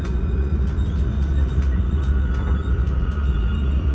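Train running along the line, heard from inside the passenger car: a steady low rumble of wheels on track, with light scattered ticks and a faint high whine.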